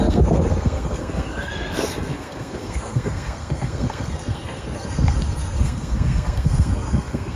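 Hoofbeats of a show-jumping horse cantering on a sand arena: irregular dull thuds, loudest about half a second in and again in the second half.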